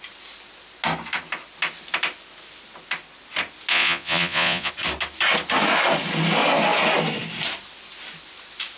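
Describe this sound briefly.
Stanley No. 72 chamfer plane cutting along a board's edge. Several short, stuttering strokes and sharp knocks come first.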